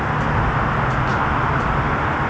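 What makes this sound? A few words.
ambient noise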